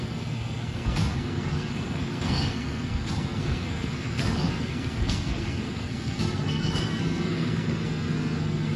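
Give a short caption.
Rear-load garbage truck idling at the curb while the collector works at the back.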